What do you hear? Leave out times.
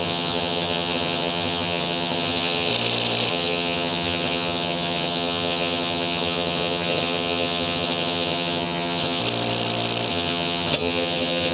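Craftsman snowblower engine running steadily under load while the auger throws snow out of the chute, with a steady hiss over the engine note.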